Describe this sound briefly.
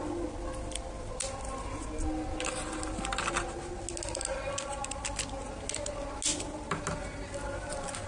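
Plastic marker caps clicking and marker barrels tapping as markers are put down, picked up and uncapped on a wooden table: a scatter of sharp clicks, some in quick clusters of three or four.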